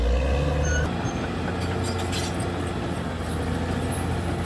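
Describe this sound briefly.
Caterpillar D6R XL crawler dozer's diesel engine working under load as it pushes soil and brush.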